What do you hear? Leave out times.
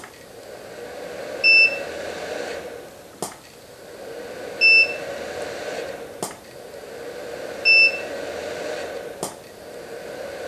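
Studio monolight flashing repeatedly at full power on battery and inverter power.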